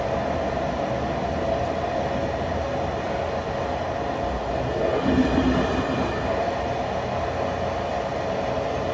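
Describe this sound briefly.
Train heard from aboard, hauled by a TCDD DE 24000 diesel-electric locomotive: a steady running drone with a held mid-pitched tone over a low rumble.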